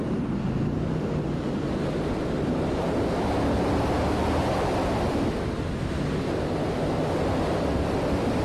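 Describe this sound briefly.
Car engine driven hard through an autocross cone course, rising and falling in pitch as it accelerates and slows between cones, under heavy wind and road noise on the camera's microphone.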